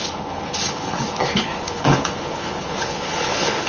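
Trading cards being handled at a table: a few short swishes of cards sliding, a sharp click about two seconds in with a lighter one just after, then soft rustling.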